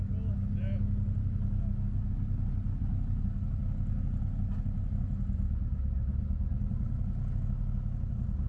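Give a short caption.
A car engine running steadily at idle close by, a loud low rumble.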